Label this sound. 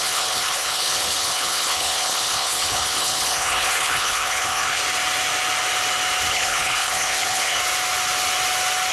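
jigsaw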